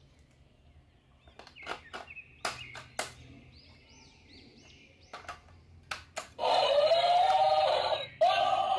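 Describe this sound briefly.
AA batteries clicking and clattering against hard plastic as they are handled and pressed into a toy robot's battery compartment, with faint chirps in the background.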